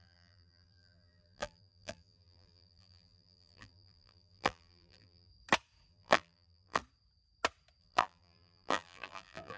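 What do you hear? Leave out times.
Machete striking and splitting a green bamboo culm into strips: sharp, cracking knocks in irregular groups, some close together, with pauses between. A steady high-pitched whine runs underneath.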